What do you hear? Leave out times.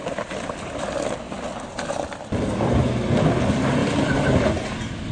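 Tyres crunching over loose river gravel, heard from inside the vehicle.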